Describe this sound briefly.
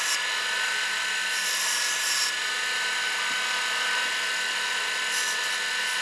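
Wood lathe running with a steady motor whine while a turning tool cuts the spinning dark wooden piece.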